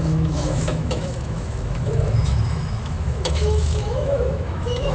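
A steel spoon pressing and scraping a burger bun on a hot iron tawa, with short scrapes and taps over a steady low hum. A pigeon coos softly a few times in the background.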